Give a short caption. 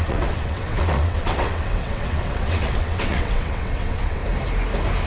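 Hankai Tramway streetcar running along the track, heard from inside the car: a steady low rumble with scattered clicks of the wheels over rail joints.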